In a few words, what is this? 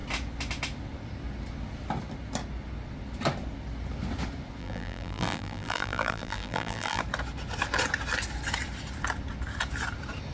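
cardboard box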